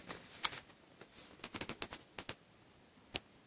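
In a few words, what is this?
Blu-ray case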